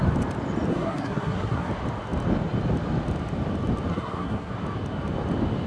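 Diesel locomotive running under power as it hauls a freight train toward the listener, a steady low engine rumble.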